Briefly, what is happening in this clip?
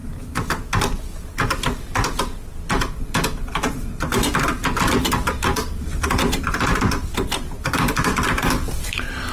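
Rapid keystrokes on a Tandy TRS-80 Model 4's freshly cleaned and reassembled keyboard.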